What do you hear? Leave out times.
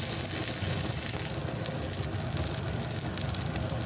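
Octopus-cut red wiener sausages sizzling in oil in a nonstick frying pan on a gas stove: a steady frying hiss, with a steady low hum underneath.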